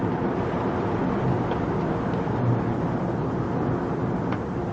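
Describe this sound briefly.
Ominous, steady roar of extreme storm winds near a rain-wrapped tornado, heard from inside a building on a VHS camcorder, with scattered sharp ticks of rain striking the window glass.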